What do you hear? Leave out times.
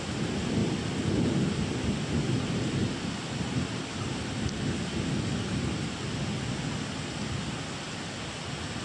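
Steady rain with rolling thunder.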